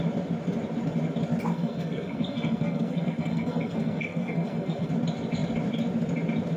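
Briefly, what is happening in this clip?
Electric pottery wheel motor running with a steady low hum, with scattered short high squeaks over it.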